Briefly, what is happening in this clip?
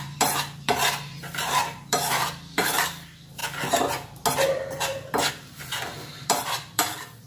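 Steel spoon stirring and scraping dry powdered rice-and-flour mix around a metal frying pan in quick repeated strokes while it dry-roasts on the stove.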